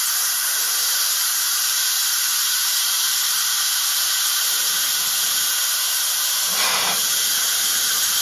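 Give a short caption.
Air hissing steadily out of a logging cart tire through the open valve stem, its valve core unscrewed, as the tire deflates.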